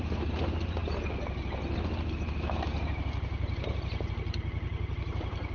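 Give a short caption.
Honda Pioneer 1000 side-by-side's parallel-twin engine running at low revs as it crawls over a rocky trail, with a steady, slightly wavering high whine over the rumble. Scattered knocks and clunks come as the wheels and chassis go over rocks and roots.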